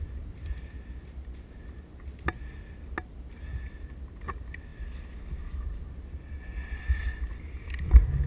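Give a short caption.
Airsoft rifle firing on full-auto in rapid bursts.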